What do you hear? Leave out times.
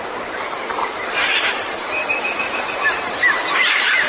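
Wild birds calling outdoors.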